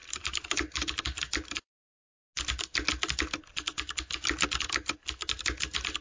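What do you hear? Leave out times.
Rapid clicking of a computer keyboard being typed on, in two runs split by a short pause.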